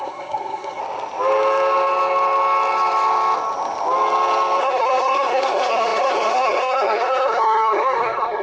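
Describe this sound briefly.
Sound-equipped model steam locomotive of a Southern Pacific AC-5 sounding its chime steam whistle through its small onboard speaker: two long blasts.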